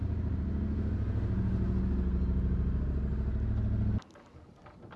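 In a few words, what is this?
motorcycle engine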